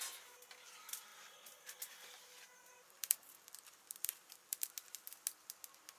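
A spoon stirring milk pudding in an aluminium pan, then, about halfway through, a run of sharp irregular crackles and snaps as thin dry sticks are fed into a clay stove's wood fire.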